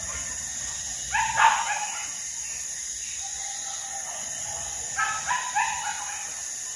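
Hunting dogs barking in two short bouts of several quick barks, the first about a second in and the second about four and a half seconds in, over a steady high hiss.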